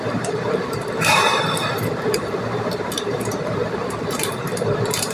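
Light clicks and ticks from a small object being handled in the hands, over a steady hum. A short, louder pitched sound comes about a second in.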